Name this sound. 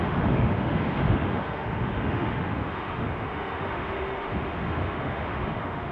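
jet engine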